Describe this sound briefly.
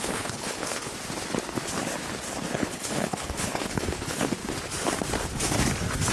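Horses' hooves crunching in packed snow, a rapid, irregular run of crackling crunches.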